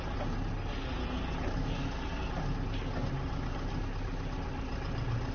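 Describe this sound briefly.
Hydraulic crawler excavator's diesel engine running steadily.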